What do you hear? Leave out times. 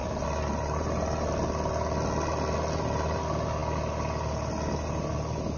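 Off-road vehicle's engine running steadily under way on a rough dirt track, a constant low drone.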